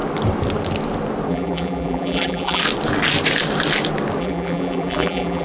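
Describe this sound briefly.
Wood campfire crackling with scattered sharp pops, with a few brief scuffing and scraping sounds of someone moving and handling things beside it.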